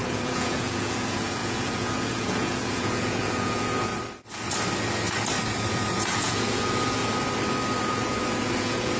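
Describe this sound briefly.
Steady hum of tyre-retreading workshop machinery.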